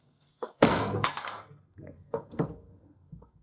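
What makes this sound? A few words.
rebar cutter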